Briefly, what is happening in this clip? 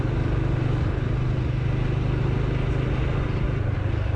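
Motorcycle engine running steadily at cruising speed as the bike rides along a road.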